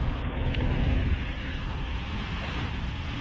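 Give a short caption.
Wind buffeting the microphone while riding a bicycle.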